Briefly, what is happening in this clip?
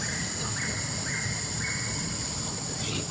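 Forest ambience: insects keep up a steady high drone.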